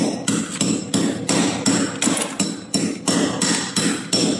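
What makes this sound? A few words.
frost scraping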